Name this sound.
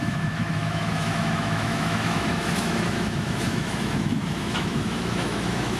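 construction machine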